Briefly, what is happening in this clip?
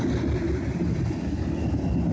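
CSX autorack freight train rolling past, with a steady, loud noise of steel wheels running on the rails.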